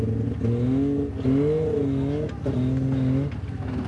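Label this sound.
SUV engine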